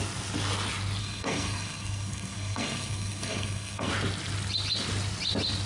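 Mutton liver sizzling in a nonstick frying pan as a wooden spatula stirs and scrapes it, being cooked down dry; the spatula knocks against the pan several times. The sound cuts off suddenly near the end.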